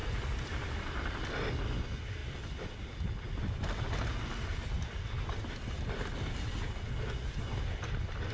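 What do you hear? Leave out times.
Mountain bike descending a dirt trail at speed: a low rumble of tyres on dirt and wind on the microphone, with many rattles and knocks from the bike over bumps. The noise grows louder as speed builds.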